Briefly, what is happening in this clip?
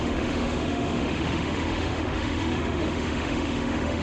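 Mini bike's small engine running steadily while under way, with no change in pitch or level.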